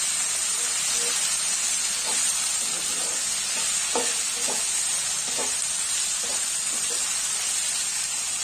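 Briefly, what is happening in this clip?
Onion-tomato masala sizzling steadily in a pan while the tomatoes soften with the salt, with a spoon stirring through it and clicking lightly against the pan now and then.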